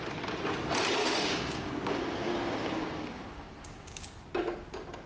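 Metal parts of a compact electric mobility scooter being fitted together by hand at the tiller base. There is a click at the start, a louder scrape about a second in, then a few light clicks and knocks near the end.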